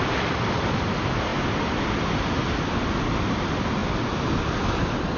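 Surf washing over rocks, mixed with wind buffeting the microphone: a steady, even rush with no distinct breaks.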